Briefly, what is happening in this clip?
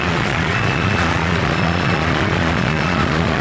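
City street traffic.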